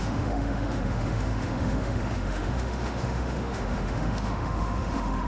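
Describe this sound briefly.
Heavy railway-construction machinery running: a steady low engine rumble with regular faint clicks or clanks over it.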